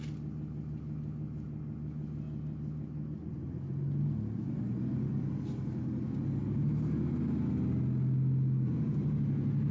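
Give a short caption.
Cummins ISL diesel engine of a 2009 Nova Bus LFS heard from inside the cabin.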